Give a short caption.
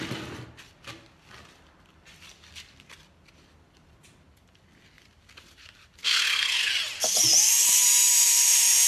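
Clicks and knocks of a plastic organiser box being opened and sanding discs handled.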